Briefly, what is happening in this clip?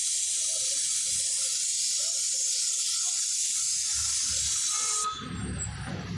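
Truck cab noise: a diesel engine running at low speed.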